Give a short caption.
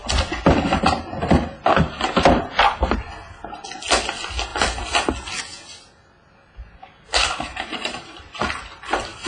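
A cardboard Bowman's Best trading-card box being opened and its wrapped card packs pulled out and set down on a wooden table: a busy run of clicks, taps and rustling.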